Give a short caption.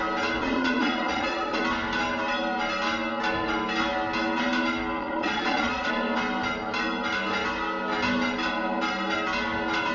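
Church bells ringing close up in a continuous rapid peal, strokes of several bells overlapping with no pause. At least one bell is swung right over, full circle.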